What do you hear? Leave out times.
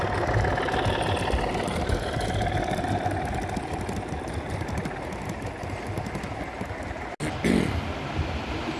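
Garden-scale model diesel trains running on outdoor track: a steady rumble and rattle of the locomotives and coaches rolling along the rails.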